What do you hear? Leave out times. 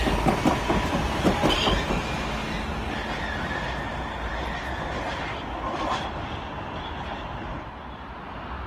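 Oslo Metro MX3000 train passing close by, its wheels clicking rhythmically over rail joints and points, with a high wheel squeal above.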